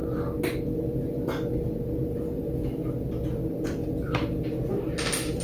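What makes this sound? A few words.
paintbrush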